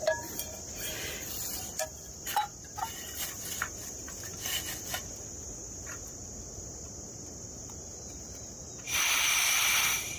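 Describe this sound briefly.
Light clicks and knocks as an aluminium camping pot is handled.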